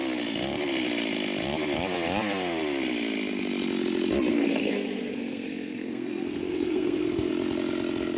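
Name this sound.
chainsaw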